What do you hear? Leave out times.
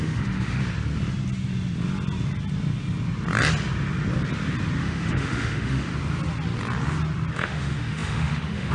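Motocross bikes racing on a dirt track, their engines revving up and down as they pass, over a steady low rumble.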